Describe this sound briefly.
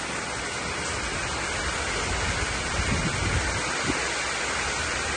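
Heavy thunderstorm downpour.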